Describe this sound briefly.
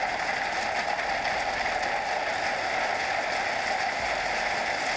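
Tipper lorry unloading 40–160 mm river pebbles: a continuous rattling rush of stones sliding off the raised bed onto the growing pile.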